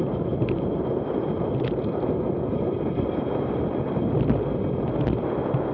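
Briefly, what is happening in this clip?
Steady wind rushing over the microphone of a bicycle coasting downhill at about 40 mph.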